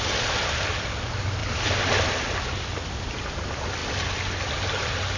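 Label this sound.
waves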